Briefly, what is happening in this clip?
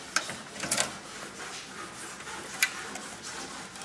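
Pfaff 335-type cylinder-bed, walking-foot industrial sewing machine running at a steady speed as it stitches a strip of material.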